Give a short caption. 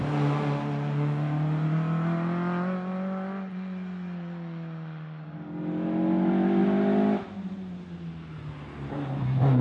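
Ford Escort Mk1 rally car's engine driven hard, its pitch rising and falling over and over as it revs up and lifts off. It grows louder several times as the car comes close.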